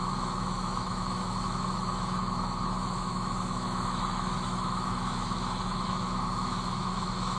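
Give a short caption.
Gleaner combine harvester running steadily while its unloading auger empties grain into a truck: an even, unchanging machine hum.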